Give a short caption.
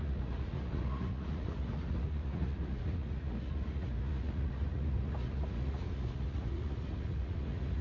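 Freight train cars, covered hoppers and tank cars, rolling past close by with a steady, loud rumble of steel wheels on rail and a clickety-clack over the joints.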